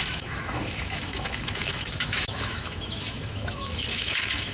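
Whole dry spices (cinnamon sticks, cardamom, then cloves and black peppercorns) dropped by hand into a large aluminium pot onto sliced onions, pattering and rustling in short bursts, loudest about three and a half seconds in as the cloves and peppercorns are poured. Faint bird chirps behind.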